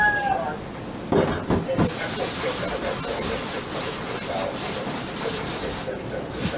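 Hands rolling balls of dough on a floured stainless-steel table: a soft, repeated rubbing and scuffing, broken by short pauses. A single knock comes just before the rubbing starts.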